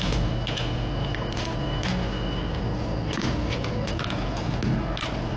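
Mechanical keyboard keys with Outemu black switches being pressed one at a time: a scattering of separate clacks, the loudest about three and four and a half seconds in.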